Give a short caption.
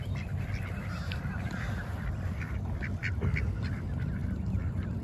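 A flock of domestic ducks quacking and chattering in runs of quick short calls as they feed on scattered grain, with Canada geese honking among them.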